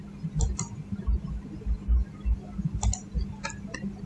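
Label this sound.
computer mouse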